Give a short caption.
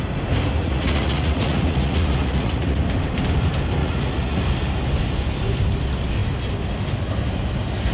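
Freight train cars rolling past: a steady low rumble of steel wheels on the rails.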